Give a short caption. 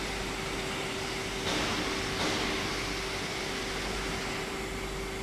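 Q3210 tumble-belt shot blasting machine running: a steady mechanical drone with a constant hum and an even hiss.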